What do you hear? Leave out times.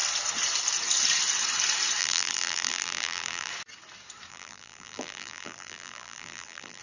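Potato sticks deep-frying in hot oil in a kadai.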